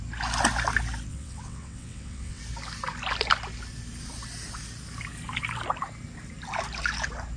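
Shallow muddy water in a flooded rice paddy splashing and dripping as a gill net is drawn up out of it, in four separate splashes a couple of seconds apart over a low steady rumble.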